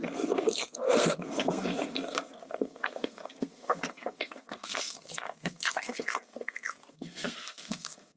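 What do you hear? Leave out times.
Close-miked eating of soft whipped-cream sponge cake: wet chewing and mouth sounds.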